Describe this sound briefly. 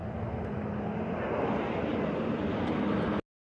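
Street traffic with a jet airplane passing overhead.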